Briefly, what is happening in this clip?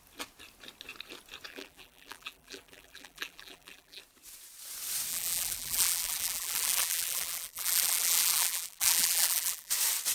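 Close-miked chewing of steamed clams and whelks, with many small clicks.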